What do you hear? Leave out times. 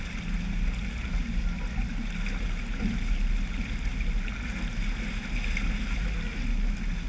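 Steady wind buffeting the microphone over the rushing hiss of a sailboat's wake and water along the hull under sail.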